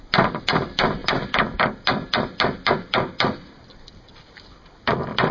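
A small wooden stick hitting a freshly sawn wooden board again and again, about three or four quick strikes a second, stopping for a moment and then starting again near the end.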